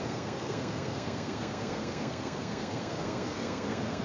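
Swift mountain river rushing through whitewater rapids over boulders: a loud, steady rush of water with an incredibly strong current.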